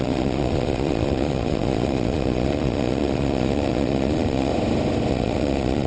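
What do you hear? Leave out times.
Steady low rumble of a car being driven: engine and road noise running on without a break.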